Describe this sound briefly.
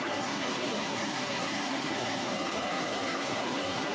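Trams running on street track.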